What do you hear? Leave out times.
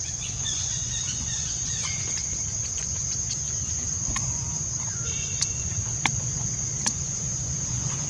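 A steady, high-pitched drone of insects, with a low hum underneath.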